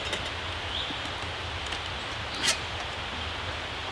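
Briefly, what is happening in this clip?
Small woodland stream running with a steady rushing hiss.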